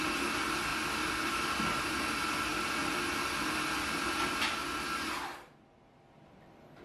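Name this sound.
blender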